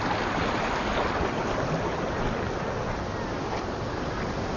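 Steady rush of running water, like a stream or runoff flowing.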